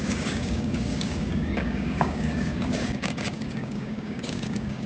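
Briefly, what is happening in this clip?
Cardboard fast-food boxes and a paper bag being handled, with scattered scrapes, crackles and small clicks, along with chewing, over a steady low rumble.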